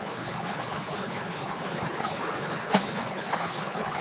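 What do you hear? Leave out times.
Steady outdoor background noise, an even hiss over a faint low hum.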